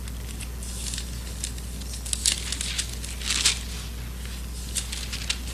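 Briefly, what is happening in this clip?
Several people leafing through thin Bible pages, with short scattered rustles of paper over a steady low hum.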